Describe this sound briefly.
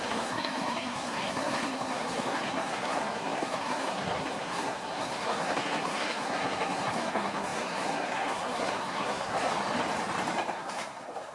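Indian Railways express approaching behind a WDP4 diesel locomotive, its engine a steady drone.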